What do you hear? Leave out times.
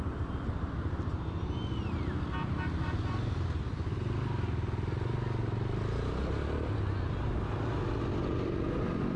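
Yamaha YBR125G's small single-cylinder four-stroke engine running under way, heard from the rider's seat with road and wind noise.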